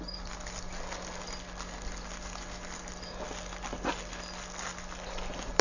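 Crinkling and rustling of crumpled packing paper and a plastic zip-top bag as hands rummage through moss samples, with one sharp click near the end.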